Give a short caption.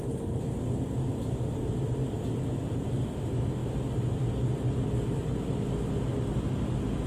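KiHa 40 diesel railcar running, heard from inside the passenger car: a steady low engine hum with rail and running noise.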